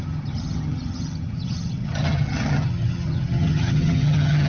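A car engine on the street accelerating past, its low hum growing louder and rising in pitch, loudest from about three and a half seconds in.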